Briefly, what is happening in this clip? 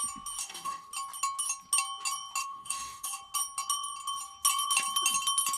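Two dogs chewing and lapping soft food from metal bowls: a run of quick wet clicks and smacks.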